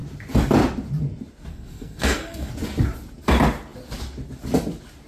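Cardboard shipping box and its packing being handled and worked open by hand: a run of about six separate sudden scrapes and knocks, the loudest near the end.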